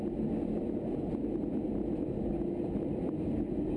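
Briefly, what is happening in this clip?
Wellington suburban electric multiple-unit train running at speed, a steady noise of wheels on track and running gear heard from the cab.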